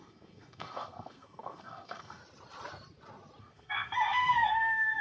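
A rooster crowing once, a loud call of under two seconds that starts about three and a half seconds in and drops slightly in pitch as it ends. Faint rustling comes before it.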